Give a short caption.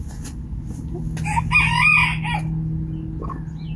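Hens in a nest box vocalizing.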